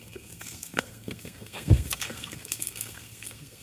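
Knocks and clicks of people and fishing gear moving in a bass boat while a hooked fish is brought to the side, with one heavy thump about one and a half seconds in over a faint steady low hum.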